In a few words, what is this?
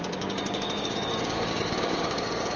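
backpack blower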